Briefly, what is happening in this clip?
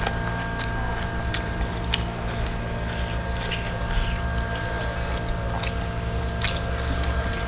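Close-up eating sounds: chewing, with scattered sharp clicks and smacks as grilled chicken is picked off the bone by hand. A steady low hum runs underneath.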